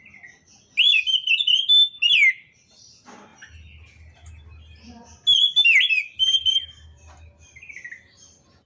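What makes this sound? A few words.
thrush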